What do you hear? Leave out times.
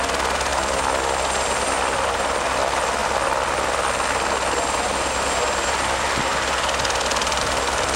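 Eurocopter AS350 B3+ Écureuil helicopter running on the ground with its main rotor turning: a steady mix of rotor noise and the whine of its single Arriel 2B1 turboshaft.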